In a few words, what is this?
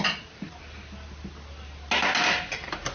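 objects handled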